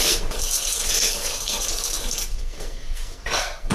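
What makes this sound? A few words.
water tap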